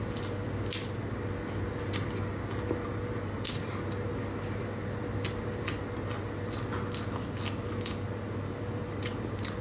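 A person eating soft, creamy matcha mille crêpe cake: wet mouth clicks and smacks scattered through, over a steady low hum.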